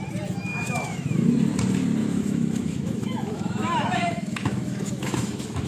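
Players and onlookers shouting during an outdoor pickup basketball game. Scattered thuds from the ball and footsteps on the concrete court run under the voices, with louder calls near the start and about three and a half seconds in.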